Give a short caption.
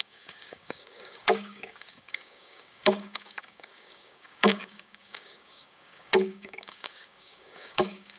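Jersey-pattern axe chopping into a log to buck it.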